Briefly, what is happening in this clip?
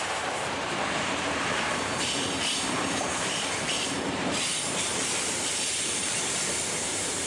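Class 66 diesel-electric freight locomotive running as it approaches and passes.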